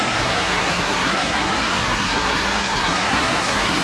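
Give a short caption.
Steady rush of a mountain creek.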